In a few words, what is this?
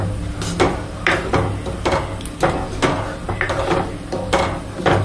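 spatula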